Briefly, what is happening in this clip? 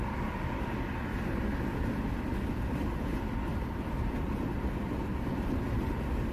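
Steady low rumble of a car driving at highway speed: tyre and engine noise, even and unbroken throughout.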